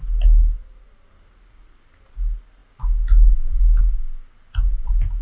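Typing on a computer keyboard: runs of quick keystrokes with a soft low thud under each run, and a pause of about a second and a half in the middle.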